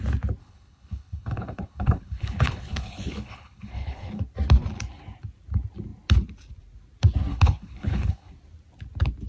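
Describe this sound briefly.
Fingers picking and peeling at the tape seam of a plastic surprise-toy ball: irregular plastic clicks, scratches and crinkles, a few of them sharper and louder.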